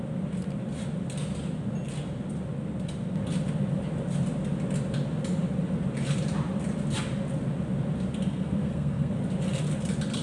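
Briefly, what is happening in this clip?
Steady low drone of a ship's machinery and ventilation on an enclosed mooring deck.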